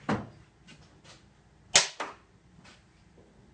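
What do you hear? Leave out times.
Mercedes-Benz W163 hood latch clacking as it is repeatedly tripped shut and released by the release cable.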